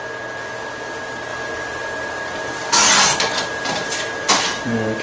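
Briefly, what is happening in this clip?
Sliding paper trimmer cutting cardstock.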